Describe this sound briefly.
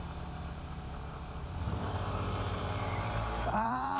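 SYM 125 cc scooter idling at a light.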